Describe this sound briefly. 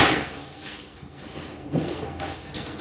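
Cardboard shipping box being opened by hand.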